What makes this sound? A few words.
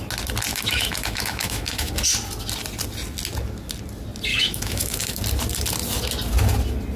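candy wrapper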